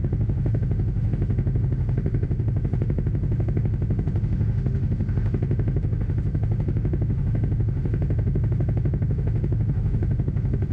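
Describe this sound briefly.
Albin Vega sailboat's auxiliary engine running steadily at a constant speed, a loud, even drone.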